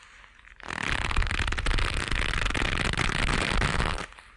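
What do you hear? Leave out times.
Leather gloves rubbed and worked against each other right at a binaural microphone, with a dense crackling rustle.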